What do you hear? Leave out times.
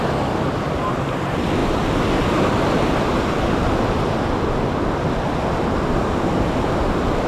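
Small waves breaking and washing up a sandy beach in a steady wash of surf, with wind gusting on the microphone now and then.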